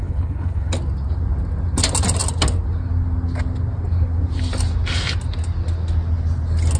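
Rabbit grooming another rabbit's head, its licking and nibbling at the fur heard as short runs of soft rapid clicks, three times, over a steady low hum.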